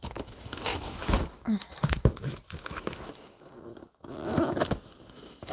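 Packing tape on a cardboard box being cut with a knife and pulled away: irregular crackling, tearing and scraping, with sharp knocks and rustles as the box is handled.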